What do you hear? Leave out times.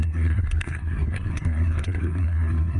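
Wind buffeting and road rumble on a seat-post-mounted GoPro camera riding on a moving bicycle: a steady low rumble, with scattered small knocks and clicks as the wheels run over bumps in the pavement.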